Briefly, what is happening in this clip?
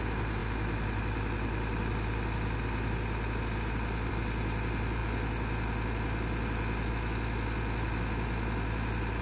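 Truck engine of a Furukawa Unic truck-mounted crane running steadily with a deep hum while the crane works.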